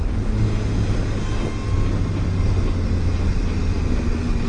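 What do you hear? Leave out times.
Motorcycle engine running steadily at road speed under wind noise on the microphone.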